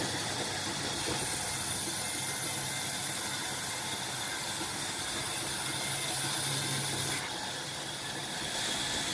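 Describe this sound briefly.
Sawmill band saw running and cutting mango wood boards, a steady machine noise with a high hiss of the cut that comes and goes as pieces are fed through.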